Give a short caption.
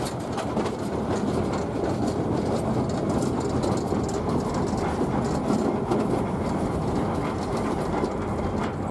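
A 2 ft gauge 0-4-2 tank steam locomotive and its train running along the line, heard from the footplate: a steady, even rumble and clatter with no pauses.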